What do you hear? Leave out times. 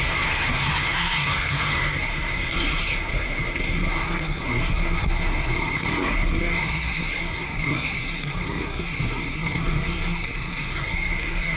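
Dirt bike engine (a Honda CRF450X four-stroke single) running under load over rough trail, its pitch rising and falling as the throttle opens and closes, with wind on the helmet-mounted microphone.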